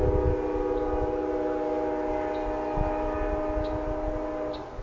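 Lead locomotive's multi-note air horn, on CN 5789, an EMD SD75i, sounding one long steady chord and cutting off near the end.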